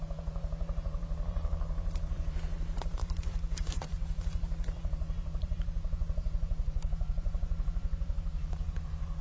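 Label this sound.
engine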